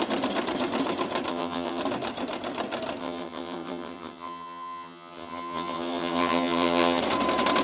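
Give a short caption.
Caterpillar D6N LGP crawler dozer working: its diesel engine runs under a rapid clatter from the steel tracks.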